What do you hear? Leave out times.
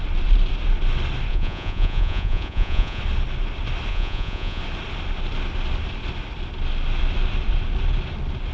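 Wind buffeting the microphone of a helmet camera on a mountain bike at speed, over the hiss of knobby tyres rolling on a dry dirt trail, with occasional small knocks and rattles.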